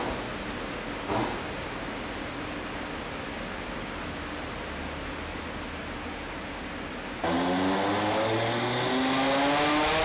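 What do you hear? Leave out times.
Audi RS3 2.5 TFSI inline five-cylinder with an IROZ IMS850 big turbo, running on a hub dyno during a tuning power run.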